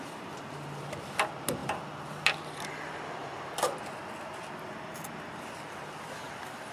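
Several sharp knocks and clicks, about five in the first four seconds, over a steady low hum that fades out about three seconds in.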